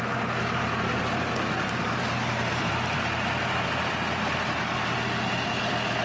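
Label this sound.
diesel engine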